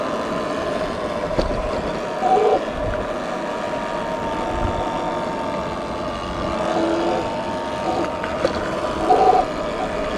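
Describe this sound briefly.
Sur Ron X electric dirt bike riding along a gravel road: a steady electric drivetrain whine over heavy wind rush on the microphone.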